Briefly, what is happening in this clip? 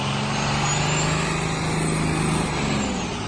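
Truck engine revving under load while towing a stuck pickup through snow on a recovery rope.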